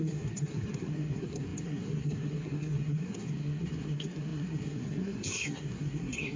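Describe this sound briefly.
Jet airliner cabin noise during taxi: a steady low rumble heard from inside the cabin at a window seat.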